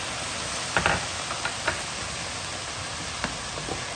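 Stir fry sizzling steadily in a hot nonstick skillet as sauce is poured in. A spatula stirs the pan, giving a few short clicks and scrapes against it.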